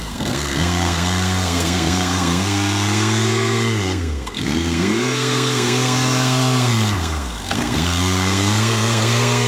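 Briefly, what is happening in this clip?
New Holland loader tractor's engine running under load while spreading gravel.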